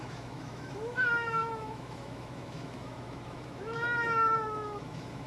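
Long-haired domestic cat meowing twice, two drawn-out calls that sink slightly in pitch, the second longer than the first.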